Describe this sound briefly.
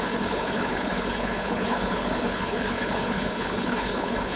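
Large band sawmill running steadily, its blade cutting lengthwise through a river-recovered sinker cypress log: a constant machine drone with fixed tones over the hiss of the cut.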